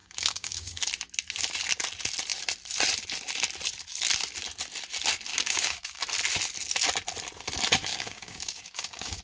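The foil-lined wrapper of a 1994 Topps baseball card pack being torn open and crumpled by hand: continuous crinkling with irregular sharp crackles and tearing.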